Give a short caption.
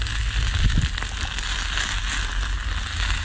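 Field rat meat sizzling on a wire grill over a charcoal pit, with scattered crackles and pops.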